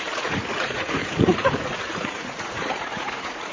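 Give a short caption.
Floodwater rushing, a steady, unbroken gushing of water.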